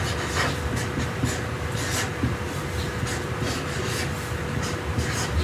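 Marker pen writing on chart paper: a series of faint, short scratchy strokes as the tip moves across the paper.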